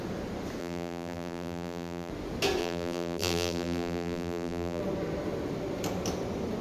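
Stainless-steel dishes and serving utensils clinking and clattering over steady background noise, with the loudest clatters about two and a half seconds in and lighter clinks near the end.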